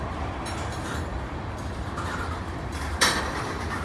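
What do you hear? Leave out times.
Freight train's cars (gondolas, tank cars and covered hoppers) rolling past on steel wheels: a steady rolling rumble with a few sharp clacks.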